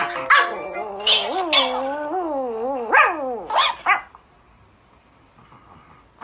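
Pomeranian puppy yapping in short, sharp barks, with a wavering howl that rises and falls beneath them for about three seconds. It falls quiet after about four seconds, apart from one short faint sound near the end.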